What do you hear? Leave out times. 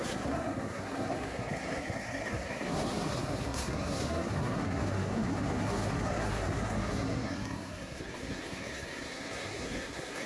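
Surf washing on a pebble shore, with wind on the microphone.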